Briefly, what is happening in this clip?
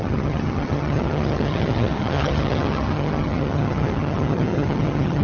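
Sea waves washing and splashing against a rocky shoreline, swelling and easing, with wind buffeting the microphone.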